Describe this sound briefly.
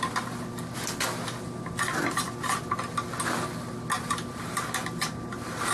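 Metal clicks, knocks and rattles of a rifle being handled with a cleaning rod, scattered and irregular.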